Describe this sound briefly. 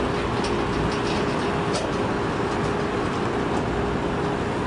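Lifted Jeep Wrangler Unlimited's V6 engine running at low speed as it comes down off a trailer and drives off.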